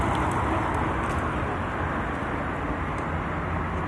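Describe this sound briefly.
Steady rushing noise of wind on the microphone and mountain-bike tyres rolling on an asphalt path, with light scattered ticks.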